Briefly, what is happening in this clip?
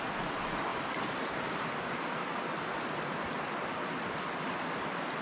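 Shallow river water rushing steadily over rocks and riffles.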